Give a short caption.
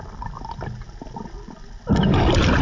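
Scuba diver breathing underwater through a regulator.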